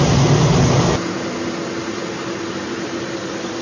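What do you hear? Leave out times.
Farm grain-handling machinery running steadily.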